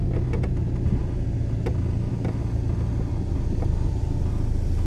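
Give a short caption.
Fahr M44 combine harvester's engine running with a low rumble as the machine is moved.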